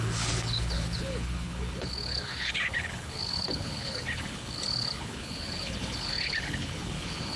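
White-fronted bee-eaters giving short chirping calls, while a high, steady buzzing note repeats about once a second. A low hum stops about two seconds in, and there are a couple of sharp clicks.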